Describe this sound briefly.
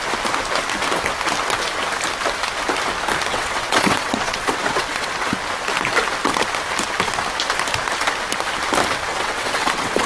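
Rain falling on a window.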